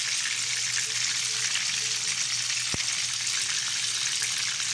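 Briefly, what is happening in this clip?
Chicken karaage pieces deep-frying in hot oil in a pan: a steady sizzle with fine, constant crackling.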